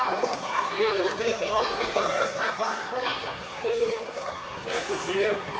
Soundscapes > Indoors
9 - Vozes crianças brincando no pátio da escola - Children voices on school-yard (brazilian portuguese)
Áudio gravado no Colégio Objetivo de Botafogo, na cidade do Rio de Janeiro (Rua Álvaro Ramos, n° 441) no dia 6 de outubro de 2022. Gravação originalmente feita para o documentário "Amaro: O Colégio da Memória", sobre o vizinho Colégio Santo Amaro, que fechou durante a pandemia. Crianças no final do recreio, correndo, gritando, brigando e chorando por uma partida de futebol, brincando, conversando, relativamente distantes do microfone. Vozes de adultos são ouvidas ocasionalmente, funcionárias da escola, falando comigo e com as crianças. Foi utilizado o gravador Zoom H1N. // Audio recorded at the Objetivo School in the Botafogo neighborhood, in Rio de Janeiro, on the october 6th, 2022. Recording originally made for the brazilian documentary feature film "Amaro: The School in Our Memory", which tells the story of the Santo Amaro School, also located in Botafogo, but closed during the pandemic.
arguing, brasil, brasileiros, brazil, brazilians, child, children, escola, football, futebol, infantil, kid, kids, kindergarten, patio, playground, portugues, portuguese, quadra, recreio, school, shcool-yard, soccer, voices, vozerio, walla, yelling